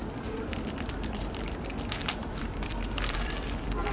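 Plastic-foil snack packet crinkling and crackling in irregular bursts as a macaque bites and pulls at it, busiest about three seconds in, with one sharper crack at the end.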